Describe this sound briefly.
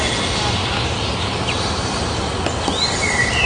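Songbirds chirping and whistling around a pond.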